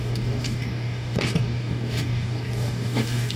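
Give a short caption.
Comic books being handled and pulled from a cardboard shipping box.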